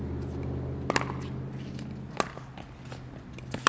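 Pickleball rally: four sharp pocks of the plastic ball coming off paddles and the court, roughly a second apart, the last two close together. Under them runs a steady low hum that fades about halfway through.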